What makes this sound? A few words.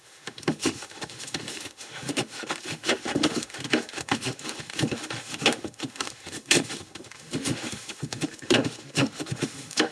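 wood cutting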